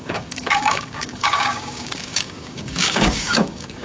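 Clicks and knocks of a 1992 Toyota MR2's driver's door and its latch being worked as the door is opened, with two heavier thumps about three seconds in.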